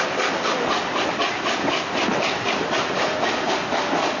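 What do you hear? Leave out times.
Steam locomotive 3642, a NSW 36 class, working steadily at speed, heard from an open carriage window: rapid, even exhaust beats over the rumble of the carriages on the rails.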